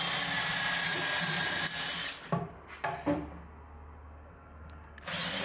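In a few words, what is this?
drill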